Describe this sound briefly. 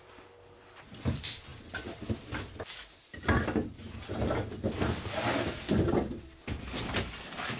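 Handling noise: split firewood knocking together in a canvas bag as the bag rustles, with bumps of gear being set down. A few sharp clicks come first.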